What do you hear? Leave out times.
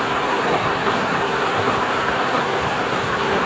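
Steady rushing water in two stretches.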